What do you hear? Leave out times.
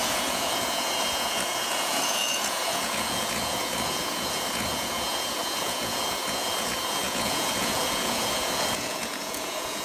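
Electric mixer with twin metal beaters creaming butter and sugar in a glass bowl.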